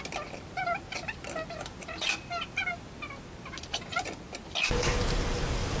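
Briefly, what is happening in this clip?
Sparse sharp clicks and taps, about a dozen spread out, as a tape measure's blade is set against the rim of a stainless steel buckler, over a quiet steady background.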